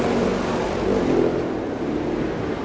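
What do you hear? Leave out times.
NASCAR stock cars' V8 engines droning steadily under a wash of rushing track noise as the field runs past a crash scene.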